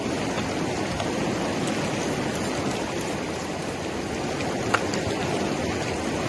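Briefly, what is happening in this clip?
River rapids rushing steadily.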